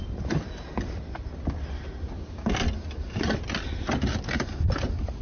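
Work boots walking on a Spanish tile roof, each step a short knock on the tiles, falling into a steady pace about halfway through.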